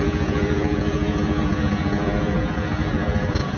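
Riding lawn mower running steadily under load, its engine and spinning deck blades mulching dry leaves and blowing them out the side.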